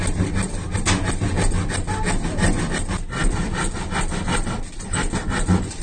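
A saw cutting wood with quick, even back-and-forth strokes.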